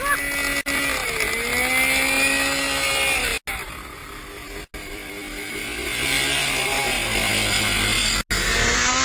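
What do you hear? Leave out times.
Snowmobile engines revving hard through a series of abruptly cut clips, the pitch climbing and dropping with the throttle.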